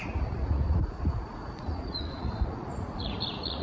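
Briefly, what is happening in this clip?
Birds chirping and calling now and then, over an uneven low rumble.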